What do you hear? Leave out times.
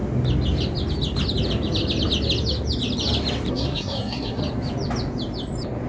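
A bird chirping.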